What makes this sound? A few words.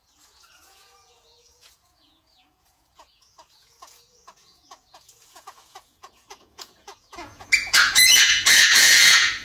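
francolin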